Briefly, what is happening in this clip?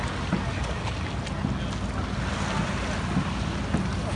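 Outdoor ambience: wind rumbling steadily on a phone microphone, with faint voices of people in the distance.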